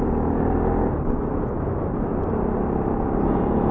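Bajaj Pulsar NS200's single-cylinder engine running steadily while the bike is ridden along at low speed, mixed with wind and road noise.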